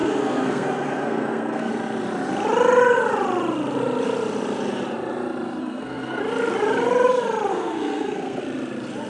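A group of singers vocalizing on a lip or rolled-tongue trill, sliding the pitch up and down like a siren in long slow glides: one falling at the start, then rises and falls peaking about two and a half seconds in and again about six and a half seconds in.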